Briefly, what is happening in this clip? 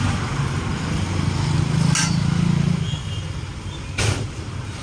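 Roadside traffic.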